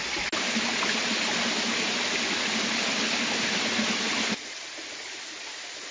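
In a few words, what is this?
stream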